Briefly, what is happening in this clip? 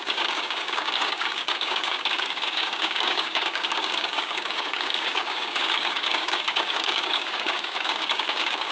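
Steady rain falling: a dense, even ticking of drops over a continuous hiss.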